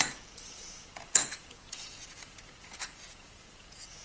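Long steel nails clinking against one another as they are taken from a cardboard box and handled. Two sharp metallic clinks about a second apart, then a few faint ticks.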